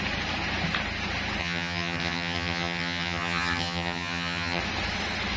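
Bandsaw sawmill machinery running steadily, with a few short knocks as a dry log is handled onto the mill's carriage.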